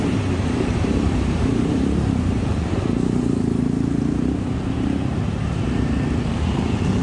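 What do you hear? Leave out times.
Road traffic in slow, stop-and-go conditions: car and motorbike engines running.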